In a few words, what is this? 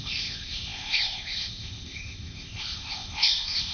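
animal calls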